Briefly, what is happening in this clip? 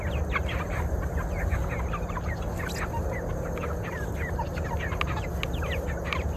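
A flock of meat chickens peeping and clucking: many short, overlapping chirps scattered throughout, over a steady low rumble.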